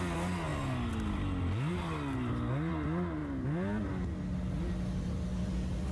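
Turbocharged Lynx mountain snowmobile engine revving up and down over and over as it is ridden through deep powder, the pitch rising and falling every second or so. A little after three and a half seconds in it gives way to a steady low drone, the hum of an airliner cabin.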